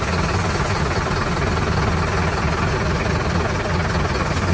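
Engine of a small tanker truck running steadily at low speed close by, a low, even rumble.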